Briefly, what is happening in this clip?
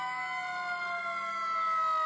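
Fire truck sirens wailing loudly, several tones sliding slowly down in pitch together.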